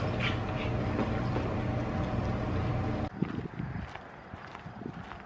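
A dog eating from a spoon and bowl held to its mouth, a few short wet mouth sounds over a steady low hum. About three seconds in, the sound cuts to quieter footsteps of a person and dog walking on a gravel path.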